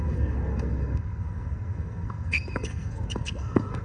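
Tennis balls struck by racquets in a doubles exchange: sharp pops, the loudest about two and a half seconds in and another just before the end, with a few lighter clicks between.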